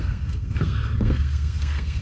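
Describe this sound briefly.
Irregular metallic clicks, clanks and knocks of hand tools working on a car's rear axle and differential, some in quick clusters, over a steady low hum.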